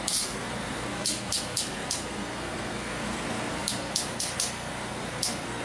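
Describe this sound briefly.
Ratchet of a long click-type torque wrench ticking in short runs of two to four quick clicks as it is swung back and forth on Ford 460 big-block head bolts, tightening them in the pass up to 105 ft-lb.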